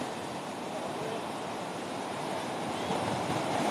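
Steady rush of surf breaking on a sandy beach, an even noise without distinct strikes.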